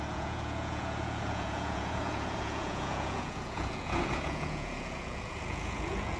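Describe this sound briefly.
Tractor diesel engine running steadily under load while its front-mounted reaper binder cuts standing wheat.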